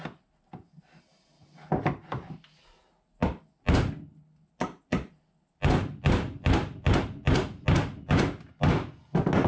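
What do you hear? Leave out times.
Claw hammer driving a nail into a wooden board.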